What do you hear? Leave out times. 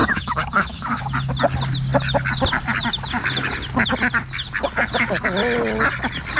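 Large flock of domestic ducks quacking continuously over one another, with Rhode Island Red chickens calling among them.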